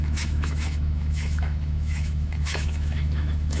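Trading cards from a freshly opened Star Wars: Unlimited pack being handled and flicked through by hand: scattered faint, soft clicks and slides of card on card over a steady low hum.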